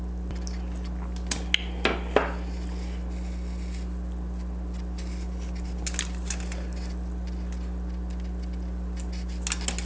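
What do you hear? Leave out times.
Fingers pulling apart a cooked, seasoned lobster tail and handling it over a sauce bowl make a few short, moist crackles and clicks.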